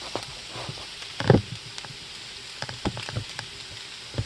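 Scrambled eggs sizzling faintly in a hot cast iron skillet, with a few scattered knocks and clicks, the loudest about one and a half seconds in.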